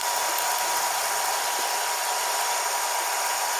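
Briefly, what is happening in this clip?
Bacon sizzling in a hot cast-iron skillet: a steady frying hiss with faint scattered pops.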